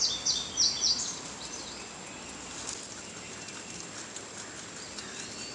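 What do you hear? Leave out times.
White rabbits chewing fresh leafy greens, a steady run of small crisp crunching ticks.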